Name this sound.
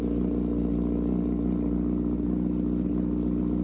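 motorcycle exhaust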